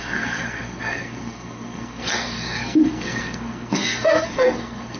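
Tissue paper rustling as it is pulled from a gift bag, then a few short vocal sounds, like sniffs or small laughs, in the last couple of seconds while she rubs her nose.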